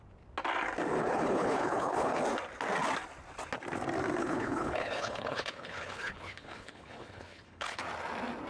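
Skateboard wheels rolling over concrete paving slabs, with sharp clacks of the board about two and a half and three and a half seconds in. The rolling then grows quieter and picks up again loudly near the end.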